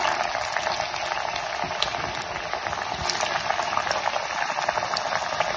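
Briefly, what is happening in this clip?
Crumb-coated chicken pieces deep-frying in hot oil.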